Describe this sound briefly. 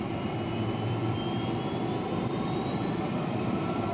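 Boeing 767's Rolls-Royce RB211 turbofan engine heard from inside the cabin during taxi, a steady whine over a low rumble.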